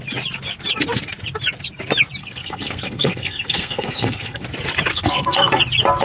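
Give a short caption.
Chickens clucking, over a dense patter of short, high calls and clicks.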